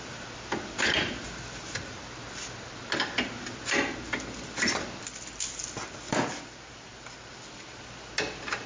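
Brake pads being worked out of a C3 Corvette front brake caliper by hand: scattered metallic clicks, scrapes and clinks, with a sharper knock about six seconds in.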